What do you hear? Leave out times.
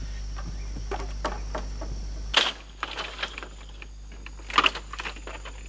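Split bamboo floor slats knocking and clattering as they are laid onto a bamboo frame.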